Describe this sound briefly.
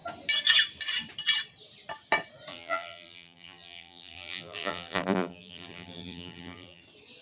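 A heavy butcher's cleaver chopping through beef onto a wooden log block.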